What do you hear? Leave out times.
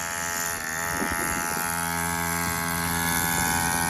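Engine of a 50 cc mini quad bike running.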